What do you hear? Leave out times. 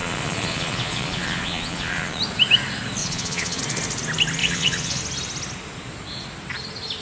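Several birds chirping, with rapid trills of repeated notes and a few short whistled notes, over a soft background hiss.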